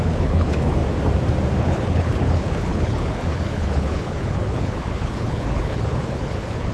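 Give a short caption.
Steady rushing noise of fast-moving floodwater on the swollen Delaware River.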